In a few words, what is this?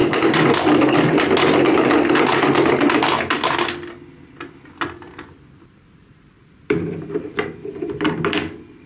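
marble run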